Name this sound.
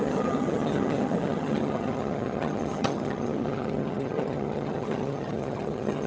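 freight train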